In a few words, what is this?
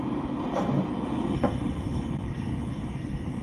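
butane torch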